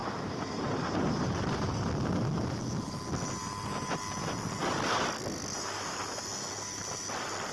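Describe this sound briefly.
Heavy wind rushing over the microphone with vehicle and road noise underneath, from riding in an open vehicle at highway speed.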